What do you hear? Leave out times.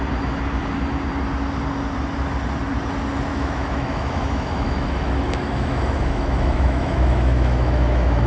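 Amtrak Northeast Regional passenger train approaching and passing: a low rumble of wheels on rail that grows steadily louder.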